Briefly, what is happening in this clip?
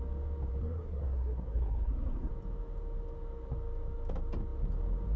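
Off-road vehicle engine running as it drives over rough ground, picked up as a loud, continuous low rumble by a camera mounted on the vehicle.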